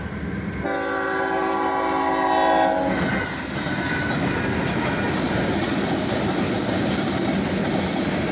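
Locomotive air horn blowing a chord, a blast cut off just at the start and then a long blast of about two seconds. The train then passes over the grade crossing with a steady rumble and clatter of wheels on rail.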